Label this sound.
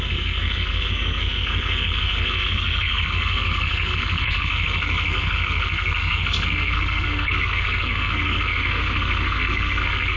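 truck engine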